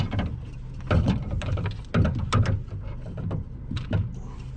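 Wire hoops and clips of a collapsible round crab pot being handled and clicked into place: a series of irregular metallic clicks, knocks and rattles, with a steady low hum underneath.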